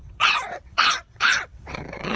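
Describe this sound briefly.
English bulldog puppy barking and yipping in a string of short, separate calls.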